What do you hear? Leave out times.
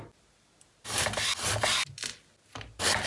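Close-up kitchen food-prep handling sounds in short separate takes: loud tearing and rustling stretches, sharp knocks and clicks of a wooden cutting board, knife and food on the countertop, and softer sounds of meat and bread slices being laid down.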